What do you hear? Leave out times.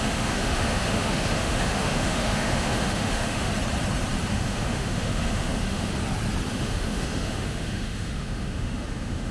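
Water pouring over a stone weir into the pool below.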